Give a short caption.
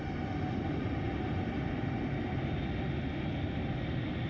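Aircraft engines running.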